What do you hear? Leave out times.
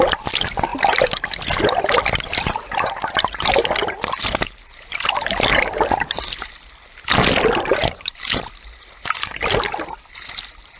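Sea water splashing and sloshing in irregular bursts as a swimmer strokes through it, heard from a camera at the surface that dips in and out of the water.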